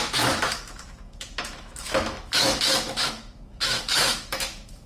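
Cordless power driver with a Torx bit backing out the bolts that hold the front carrier to the fender, in about four short rattling runs of under a second each.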